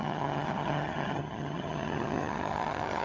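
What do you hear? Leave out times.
Amsterdam Siemens Combino tram running along street rails and pulling in close by.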